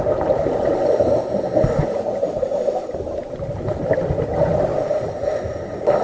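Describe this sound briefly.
Muffled underwater sound picked up through a camera housing: scuba divers' exhaled bubbles gurgling over a steady, dull wash of water noise, with irregular low rumbling swells.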